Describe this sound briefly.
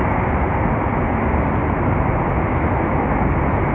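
Steady city street traffic noise: cars passing on a busy road.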